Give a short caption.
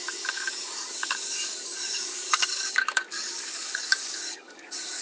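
DeWalt 20-volt cordless drill spinning a soft wire brush against the inside of an outboard motor hood, scrubbing it clean before sanding.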